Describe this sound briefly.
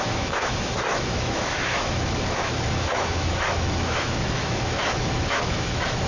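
Grooming brush stroking through a Siamese cat's fur.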